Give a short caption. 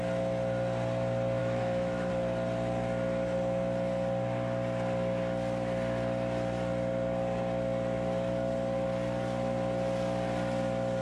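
Small gasoline engine of lawn-care equipment running steadily at constant throttle, a continuous engine hum with a steady whine.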